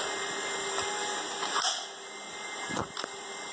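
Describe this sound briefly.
Handling clicks and knocks from a 3D-printed 37 mm revolver-type launcher: about five sharp clicks.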